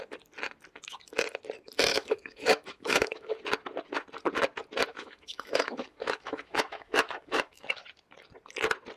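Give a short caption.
Close-up mouth sounds of eating spicy sauce-coated enoki mushrooms: a steady run of wet crunching and chewing, with many quick irregular crunches.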